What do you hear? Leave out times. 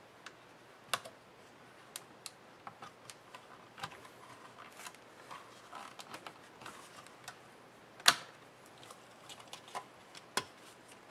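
Scattered small clicks and taps of plastic and cable handling on a Lenovo ThinkPad E550 laptop as its internal cables and connectors are freed, some with a small screwdriver.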